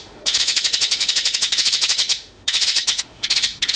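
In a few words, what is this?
sparrow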